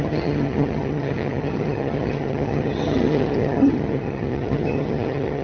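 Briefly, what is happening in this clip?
An R46 New York City subway car running on the track, heard from inside the car: a steady rumble of wheels and rails, with a few sharp clacks along the way and faint high wheel squeal in the later part.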